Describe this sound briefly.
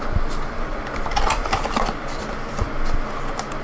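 Hands handling trading-card packaging: scattered light clicks, taps and rustles of plastic wrap and a cardboard box.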